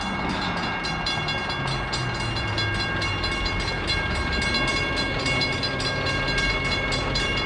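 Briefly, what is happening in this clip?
Railroad crossing warning bell ringing rapidly and steadily while the crossing gates are down, over a low rumble.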